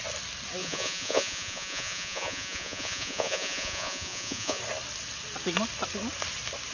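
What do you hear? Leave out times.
Chopped eel stir-frying in a metal pot over a charcoal stove: a steady sizzle while it is stirred and tossed, with scattered clicks of the spoon and food against the pot.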